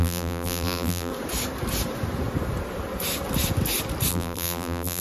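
Irregular short rubbing and scraping strokes, a few a second, on the wood of an open wooden beehive as it is worked, over a low handling rumble.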